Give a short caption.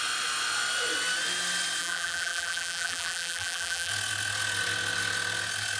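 PM-25MV mill-drill's spindle running with a steady whine while a roughing end mill cuts through an aluminum baluster.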